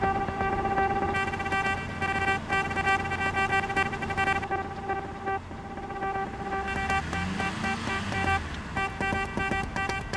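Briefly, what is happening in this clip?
Car horns honking in short groups of beeps.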